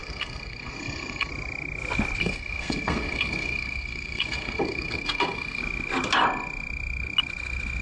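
Handheld heated-diode refrigerant leak detector (Fieldpiece DR58) ticking slowly and evenly, about two ticks a second, over a steady high whine. This is its idle rate, with no refrigerant picked up at the probe. A single louder knock or scrape comes just before six and a half seconds in.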